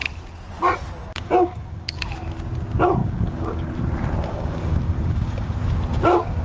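Young shepherd dog giving about five short barks and yips while heeling and jumping up at the handler, with a steady low wind rumble underneath.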